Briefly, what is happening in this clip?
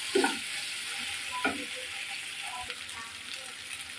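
Vegetable strips sizzling in oil in a nonstick frying pan while a plastic spatula stirs and scrapes through them.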